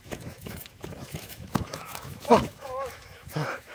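Hurried running footsteps on forest ground and knocks from a phone jolting in hand. From about two and a half seconds in come a few short, breathless cries from the runners.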